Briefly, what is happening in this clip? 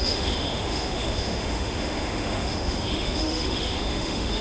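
Small songbird calling in short high notes that alternate high and low, in two bouts with a pause between, over a steady low background rumble.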